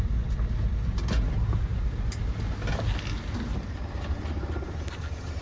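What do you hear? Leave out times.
A 1966 Ford F100 pickup's V8 idling cold on its manual choke, not yet running smoothly.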